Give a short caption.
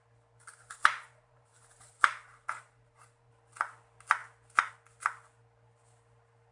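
Kitchen knife slicing a red onion on a wooden cutting board.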